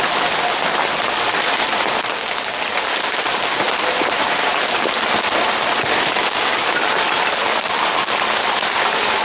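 Rain pattering steadily on woodland leaves: an even hiss scattered with many small ticks of drops.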